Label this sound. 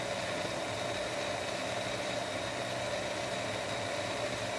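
blender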